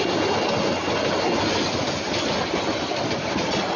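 Bangladesh Railway passenger train's coaches passing close by at speed: a steady loud rush with the wheels clattering over the rail joints.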